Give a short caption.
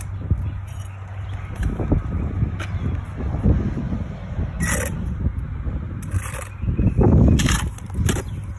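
A 9-inch steel brick trowel dipping into mortar and clicking and scraping against bricks as bricks are laid one after another by the pick-and-dip method.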